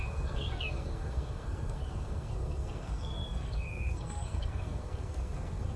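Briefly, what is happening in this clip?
Several songbirds singing in a spring forest: scattered chirps and short whistled notes.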